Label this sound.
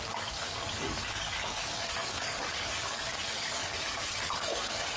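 frying fish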